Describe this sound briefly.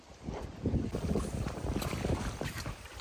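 Wind buffeting the microphone on an open boat deck at sea: a low rumbling noise that rises and falls in gusts.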